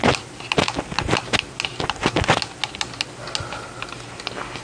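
Keypad buttons of a Sangean HDR-14 portable HD radio being pressed and the radio handled: a string of irregular small clicks and taps through the first three seconds, thinning out after that.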